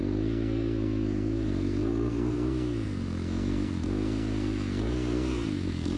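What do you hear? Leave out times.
Motorcycle engine running close by while riding, its revs rising and falling again and again as the throttle is worked.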